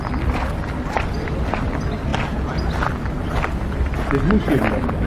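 Footsteps of someone walking at an even pace, about two steps a second, with faint voices of other people coming in about three and a half seconds in.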